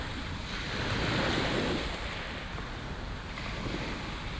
Sound of the waves, at the beach, traffic sound
Pingtung County, Taiwan, 24 April 2018